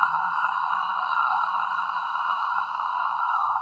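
A woman's long, steady exhale through the mouth, held for about four seconds as a paced Pilates breath out.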